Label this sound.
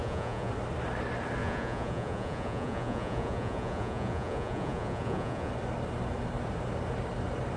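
background hum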